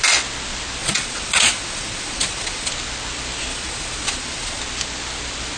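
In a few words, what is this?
tape dispenser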